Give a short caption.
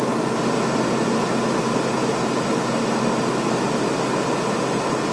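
Steady in-flight drone of a Beechcraft King Air B200's two PT6A-42 turboprop engines and propellers, heard inside the cockpit: an even roar with a low hum and several fainter held higher tones.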